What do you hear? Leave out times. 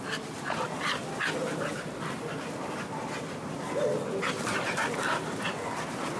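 Two young pit bull terriers play-wrestling, making short dog noises as they tussle.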